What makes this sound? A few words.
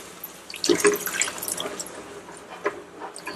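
pouring water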